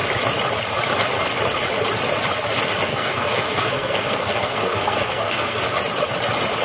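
Small forest stream pouring over a low cascade into a pool: a steady rush of running water.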